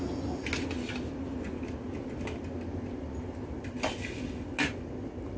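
A few light clinks and taps of a ceramic plate or dish, with two sharper clinks near the end, the second the loudest, over a steady low hum.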